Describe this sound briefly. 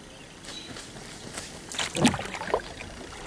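Kayak paddle strokes: the blade dipping and pulling through the lake water in irregular splashes, with water dripping and trickling off it between strokes.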